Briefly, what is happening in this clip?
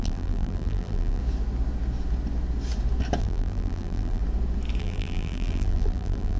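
Steady low rumble of background noise under a desktop screen recording, with scattered mouse and keyboard clicks.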